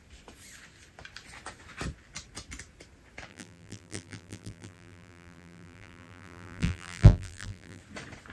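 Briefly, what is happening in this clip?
Shrink-wrapped album books handled on a desk: cellophane wrap rustling and crinkling, with a few soft knocks as the albums are picked up and set down.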